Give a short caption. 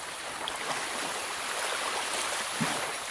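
Colouring strokes on paper: a colouring tool's tip scratching and swishing across the page in repeated swells of strokes, with a few light clicks.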